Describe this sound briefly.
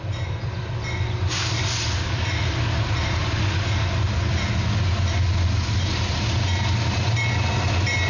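A BNSF freight train with GE diesel locomotives, a Dash 9 leading, runs past with a heavy, steady engine rumble.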